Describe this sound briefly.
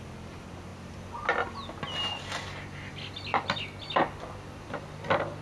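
Chickens clucking faintly.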